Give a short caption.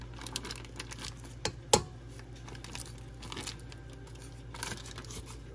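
Crinkling and tearing of cream cheese packaging as the blocks are unwrapped and emptied into a mixing bowl, with scattered small clicks over a steady low hum.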